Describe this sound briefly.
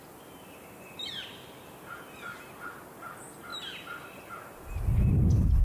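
Outdoor birdsong: birds giving descending chirps.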